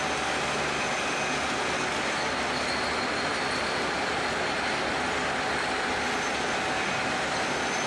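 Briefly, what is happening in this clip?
Rotary glass-bottle washing machine running, a steady, even mechanical noise with no pauses.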